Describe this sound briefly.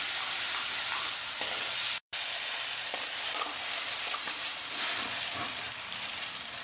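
Chopped tomatoes frying with browned onions in a hammered metal kadai.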